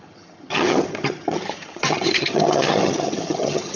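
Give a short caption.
Cardboard gift box and its lid being handled: a few light knocks and clicks.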